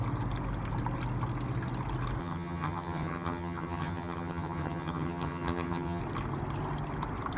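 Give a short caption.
Small pump-driven tabletop water fountain.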